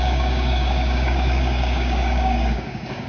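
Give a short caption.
Hino dump truck's diesel engine pulling hard under load on a steep uphill hairpin, a heavy steady drone.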